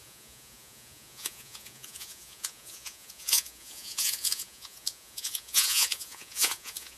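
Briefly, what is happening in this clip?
A foil trading-card pack wrapper being torn open and crinkled by hand.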